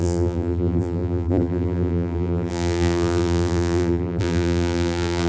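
Kitchen tap running into the sink in two spells, the first about two and a half seconds in and the second just after a short break, over a steady low hum. A single knock about one and a half seconds in.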